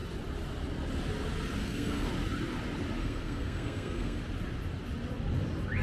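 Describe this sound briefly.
City street traffic: the engines of cars and motorcycles passing.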